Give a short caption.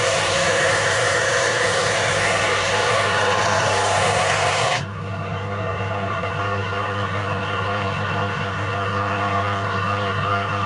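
Electric wood-planing machine running with a steady hum.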